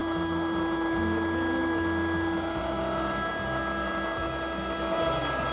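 Small battery motor of a toy Henry vacuum cleaner running with a steady whine; its tone shifts a little under halfway through.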